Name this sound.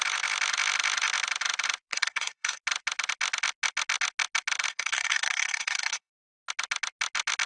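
distorted audio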